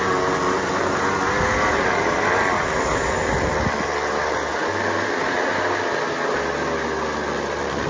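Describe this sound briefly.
Narrow rollers of a long roller slide spinning under riders sliding down.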